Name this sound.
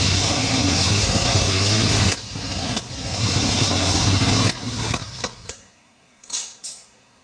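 motorcycle engine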